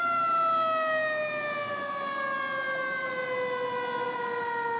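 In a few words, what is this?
siren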